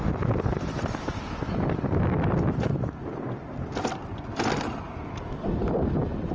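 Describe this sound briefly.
Wind buffeting the microphone of a camera on a moving electric scooter.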